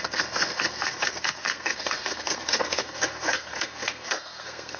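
Rapid, irregular small clicks and knocks as the gyroplane's rear seat is unlatched and handled, stopping about four and a half seconds in.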